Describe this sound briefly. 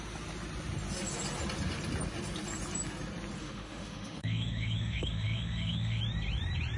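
Heavy earthmoving machinery running with a steady low engine rumble.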